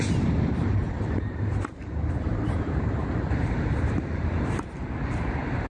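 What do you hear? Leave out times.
Tennis racket striking tennis balls in forehand and backhand ground strokes.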